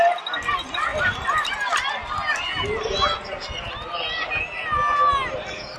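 Several voices shouting and calling out over one another, unintelligible, with one long held shout at the start.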